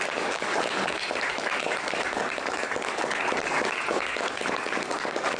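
Small audience applauding, with sharp individual claps standing out in the dense, steady clapping.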